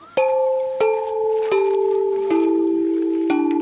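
Outdoor tubular chimes, tall metal tubes struck one after another with a mallet. There are five strikes about a second apart, each a lower note than the last, so the ringing tones overlap in a descending scale.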